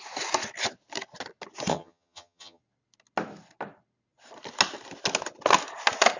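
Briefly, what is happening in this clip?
Cardboard figure box being handled and opened: irregular rustling and scraping of the cardboard, broken by sharp clicks and knocks.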